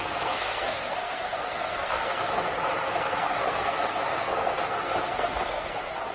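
A pot of hot deep-frying oil sizzling steadily as battered ice cream fries in it.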